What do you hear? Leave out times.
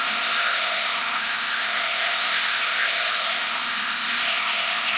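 Handheld micromotor rotary tool (manicure-style drill) running with a steady high whine while a small abrasive bit sands the edges of a cut fork, a rasp of abrasive on metal.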